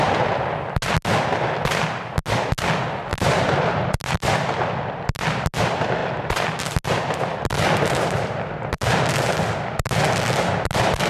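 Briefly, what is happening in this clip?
Klasek 'Mosquito' 16-shot 20 mm firework battery firing.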